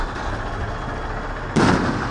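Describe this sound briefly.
A 2-inch, 19-shot consumer fireworks cake firing shot after shot.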